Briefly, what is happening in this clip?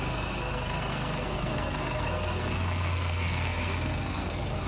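Walk-behind double-drum vibratory roller running close by, its small engine and vibrating steel drums making a loud, steady rattling drone as it compacts the soil base of a new sidewalk.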